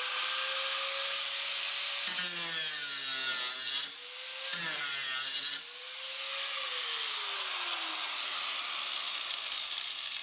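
850-watt budget angle grinder switched on and running free with no load, a steady motor whine over a rushing hiss. Its pitch drops briefly twice in the middle as the speed sags and picks back up, then sinks slowly over the last few seconds.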